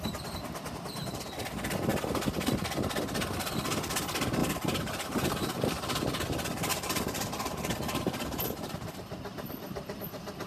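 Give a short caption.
Narrow-gauge steam train running, heard from a carriage window: wheels rumbling and clattering over the rails as the locomotive works ahead.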